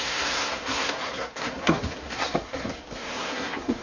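Cardboard sliding and scraping as an inner box is drawn out of its outer carton: a steady rasping rub over the first second or so, then scattered knocks and rustles of the cardboard.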